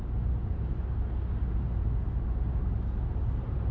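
Steady low rumble of a moving car, heard from inside the cabin: road and engine noise with no breaks.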